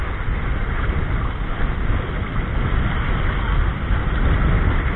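Wind buffeting the microphone in a steady low rumble, over the wash of shallow sea water lapping across a tidal flat.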